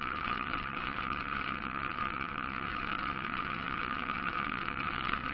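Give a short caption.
ATV engine running at a steady pace while riding along a trail, an even drone with no changes in speed.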